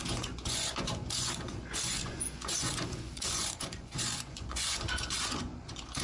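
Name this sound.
ratchet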